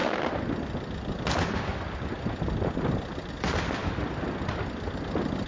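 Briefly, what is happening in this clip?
Daytime aerial fireworks display by Bruscella Fireworks: shells bursting overhead with sharp bangs.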